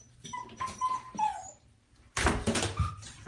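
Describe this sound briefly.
Puppy whimpering.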